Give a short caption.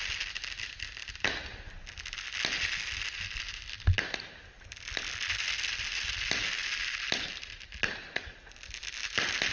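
Fireworks going off overhead: many sharp bangs of bursting rockets and shells at uneven intervals over a continuous crackling hiss that swells and fades.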